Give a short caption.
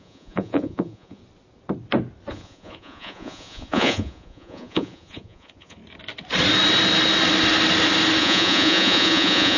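Power drill working on a wooden platform's framing.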